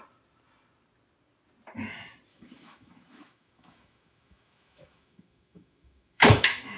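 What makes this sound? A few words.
crossbow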